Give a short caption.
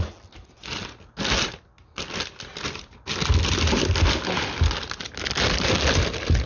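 Plastic wrapping crinkling and rustling as it is handled, with a few light knocks.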